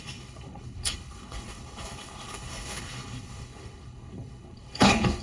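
Soft rustling of a paper napkin as hands are wiped, with a faint click about half a second in, then a loud sharp knock near the end.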